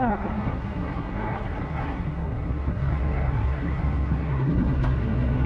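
Skis sliding over packed snow with a steady low rumble and wind on the microphone, and a low steady hum joining about halfway through.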